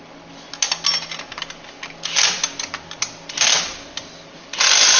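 Cordless impact driver hammering a frame bolt tight, with two short bursts and then one loud run of about a second near the end, after a few light clicks of tools on the bolts.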